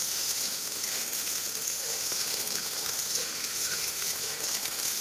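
Water running steadily from an outdoor tap and splashing over rubber slippers held under the stream.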